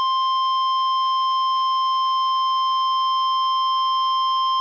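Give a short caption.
NOAA Weather Radio emergency alert signal.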